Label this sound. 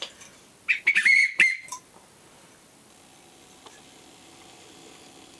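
model locomotive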